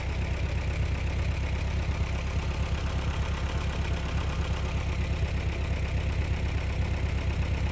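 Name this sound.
tractor engine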